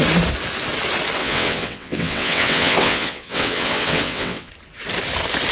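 Clear plastic wrap crinkling and rustling as it is handled and pulled off, in three or four long stretches with brief pauses between them.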